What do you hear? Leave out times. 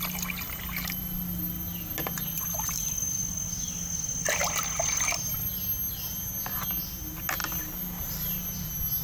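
Water poured into a shallow plastic tub, in two pours.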